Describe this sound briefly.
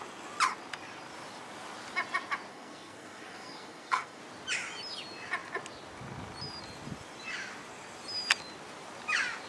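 Herring gulls calling.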